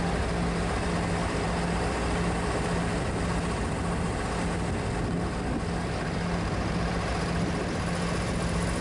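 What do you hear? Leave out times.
A Class 56 diesel locomotive runs slowly past with a steady engine hum.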